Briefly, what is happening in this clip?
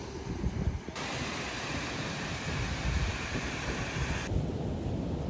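Three cut-together outdoor nature clips. First wind and rushing outdoor noise at a geyser pool.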